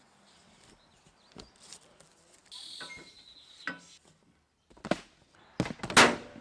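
Security cable for a rooftop tent being pulled through the tent's straps, with scrapes and rustles. In the last two seconds it gives several sharp clanks and knocks, the loudest about six seconds in.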